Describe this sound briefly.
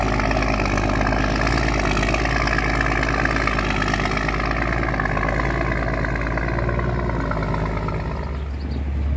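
Scania tractor-trailer's diesel engine working hard under load up a dirt grade, a steady low drone with a slightly wavering pitch.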